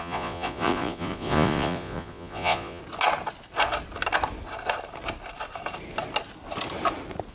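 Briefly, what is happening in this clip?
Hoses and their clips being pushed onto and fitted around a plastic engine water pump by hand: irregular clicks, knocks and rubbing of rubber and plastic, with a few sharper snaps.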